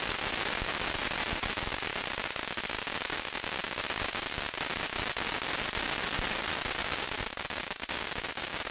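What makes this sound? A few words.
firework fountain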